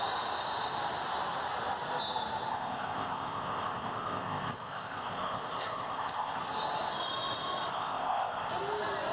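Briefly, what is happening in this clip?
Gym-hall din during a youth basketball game: many voices chattering and calling over basketballs bouncing, with short high squeaks now and then.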